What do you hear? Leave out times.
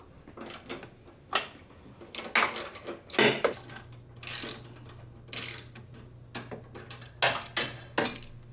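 Irregular metallic clicks and knocks of a socket wrench and steel mounting bolts being worked loose from a Craftsman riding mower's steering support.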